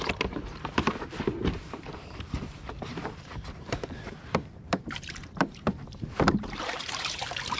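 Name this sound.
kayak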